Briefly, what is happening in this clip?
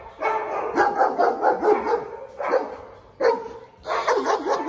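Many shelter dogs barking from their kennels at once, loud, short barks overlapping one after another with hardly a pause.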